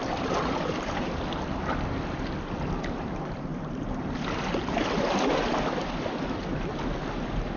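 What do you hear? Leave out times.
Spinning fishing reel being cranked to retrieve a topwater lure, a low mechanical clicking over the wash of shallow water.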